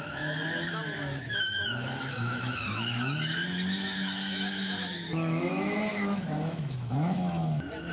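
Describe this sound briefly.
A car engine revving up and falling back again and again while its tyres squeal in long drawn-out tones as it slides through a gymkhana cone course.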